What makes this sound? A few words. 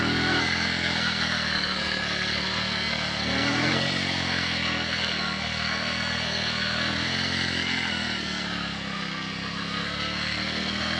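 motorcycle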